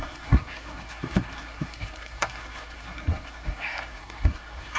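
Irregular wooden knocks and clunks, about a dozen in five seconds, as firewood is handled and loaded into a sheet-metal wood stove.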